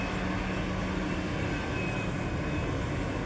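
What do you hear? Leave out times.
Large Liebherr R974 hydraulic crawler excavator working: its diesel engine runs steadily under load as it digs, swings and dumps dirt into a Caterpillar 769D haul truck. A steady high whine runs throughout, and a lower hum comes and goes.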